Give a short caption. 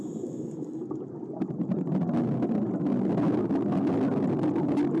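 Underwater scuba breathing heard through the camera.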